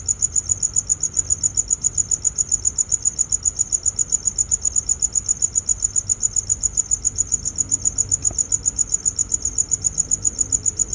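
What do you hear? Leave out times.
A cricket chirping: one high, steady chirp repeated in a fast, even rhythm without a break.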